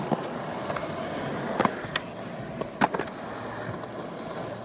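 Skateboard wheels rolling on rough concrete, a steady gritty noise broken by a few sharp clacks about two and three seconds in.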